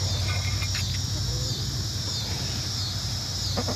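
A steady high-pitched insect chorus of late-summer crickets, with a slow regular pulse in its level. Chickens start clucking near the end.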